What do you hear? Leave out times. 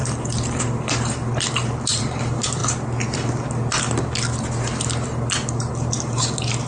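Close-miked chewing and crunching of crispy seasoned fried potato sticks, with many sharp crunches spread throughout, over a low steady background hum.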